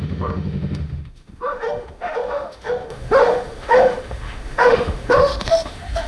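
Yamaha R3's parallel-twin engine idling, switched off about a second in. A dog then barks repeatedly, about twice a second.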